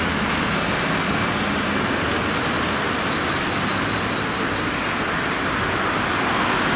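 Steady vehicle noise: diesel engines of fire engines moving slowly out of their station bays, with road noise, swelling slightly near the end.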